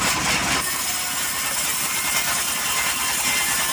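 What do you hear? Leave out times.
Homemade band sawmill running, its blade sawing through johar (kayu hitam) timber over the steady drone of the machine's drive.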